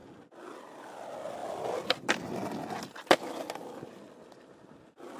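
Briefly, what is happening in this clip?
Skateboard wheels rolling on concrete and asphalt, the rumble swelling and fading, with sharp clacks of the board hitting the ground. The sound comes in several short stretches that break off suddenly.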